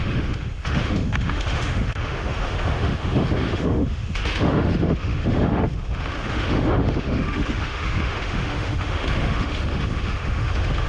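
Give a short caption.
Mountain bike descending a dirt and gravel trail: heavy wind buffeting on the microphone over tyre noise on the dirt and many short knocks and rattles from the bike over bumps.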